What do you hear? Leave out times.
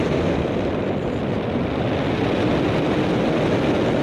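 Airflow rushing over an externally mounted camera on a small propeller aircraft in flight.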